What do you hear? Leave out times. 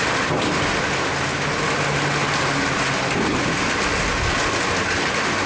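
Steady light-to-moderate rain falling as an even hiss, pattering on the rooftops.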